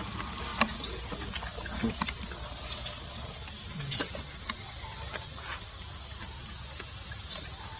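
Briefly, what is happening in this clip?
Insects shrilling outdoors in a steady high-pitched drone.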